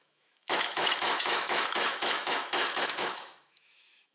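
A quick run of hammer taps on a punch, about five a second, driving the tight hammer pin out of a Beretta 92 pistol frame. The taps start about a second in and stop near the end.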